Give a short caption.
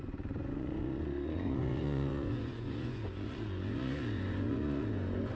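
Motorcycle engine revving up and down again and again, its pitch wavering quickly as the throttle is worked over rough ground.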